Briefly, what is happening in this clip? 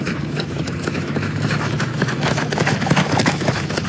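A horse's hooves thudding on sand-arena footing at a trot, with many irregular soft beats.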